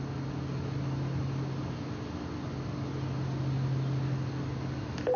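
Low steady hum from an idle Motorola XPR 4550 DMR mobile radio between transmissions, then a short two-note beep near the end as an incoming station's call comes through.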